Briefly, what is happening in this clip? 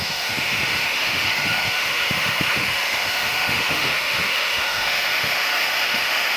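Handheld hair dryer blowing steadily on a dog's coat: a continuous airy hiss with a faint steady whine, its hiss brightening and dulling a few times.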